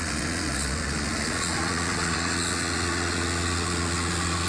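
Belarus 510 tractor's diesel engine running hard under a heavy load, hauling a trolley piled high with sugarcane. The engine note is steady and gets a little louder about two seconds in.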